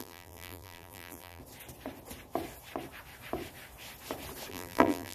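Cloth wiping glass cleaner off a hard plastic seat-back panel: a series of short rubbing strokes that grow louder near the end.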